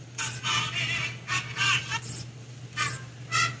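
Tiny speaker of a miniature video-player screen giving short, tinny snatches of sound from its preloaded clips, about seven bursts with little bass, as channels are flipped with push buttons.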